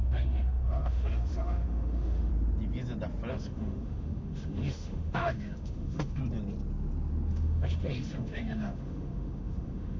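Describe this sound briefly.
A car's engine and road drone heard from inside the cabin.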